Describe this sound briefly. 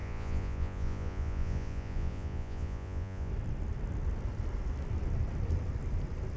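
Wind noise on the microphone of a camera on a moving bicycle, a steady low rumble, with the noise of road traffic around it.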